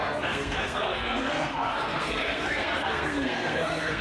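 Indistinct chatter of several people's voices.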